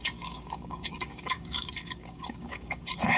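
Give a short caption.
Eating cup instant noodles close to the microphone.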